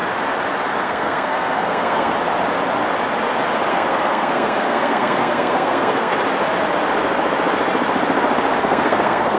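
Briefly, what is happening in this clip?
City street traffic.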